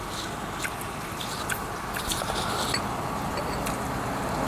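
Scattered sharp clicks of utensils on dishes and chewing at a hot-pot meal, over a steady background hum that grows louder near the end.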